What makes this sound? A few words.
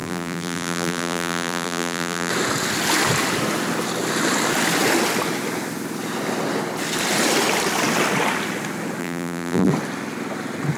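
surf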